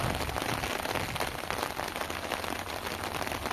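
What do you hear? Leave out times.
Steady heavy rain falling, a dense even patter.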